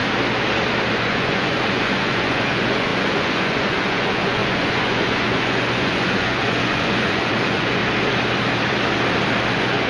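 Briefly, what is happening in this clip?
Steady rushing of water from aquarium filtration in a fish room full of tanks, with a low steady hum underneath.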